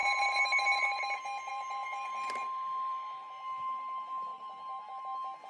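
Midland weather alert radio sounding a warning alarm: loud, rapid beeping over a steady high tone that starts suddenly. A click comes about two and a half seconds in, after which the beeping is fainter while the steady tone carries on.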